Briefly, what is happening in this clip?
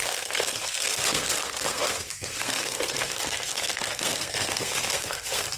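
Plastic courier mailer bag crinkling and tearing as hands rip it open: a continuous run of crackles with many sharp snaps.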